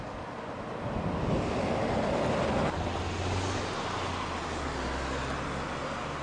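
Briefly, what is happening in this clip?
Car engine and road noise in several edited pieces.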